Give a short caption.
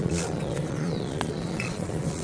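Small birds chirping: many short, sharp chirps and a few downward-sliding whistles, over a steady low hum.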